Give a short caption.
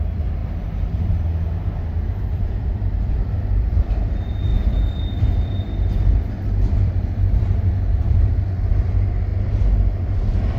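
Freight train rolling by on the rails with a steady low rumble.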